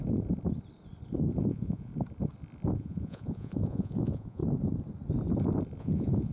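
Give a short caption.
Wind buffeting the microphone outdoors.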